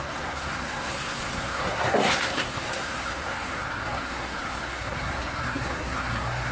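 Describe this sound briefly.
Shallow stream water sloshing and trickling as hands grope through the streambed for river mussels.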